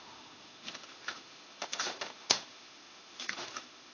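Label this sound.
egg cracking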